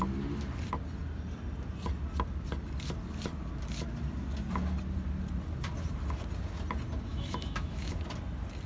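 Steel cleaver slicing onions on a round wooden chopping block: sharp knocks of the blade hitting the wood, unevenly spaced at roughly one to two a second, over a low steady rumble.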